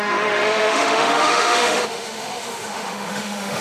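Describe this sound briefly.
A rally car's engine approaching at speed, getting louder, its revs rising and dropping again and again through gear changes and throttle lifts, with a few sharp cracks along the way.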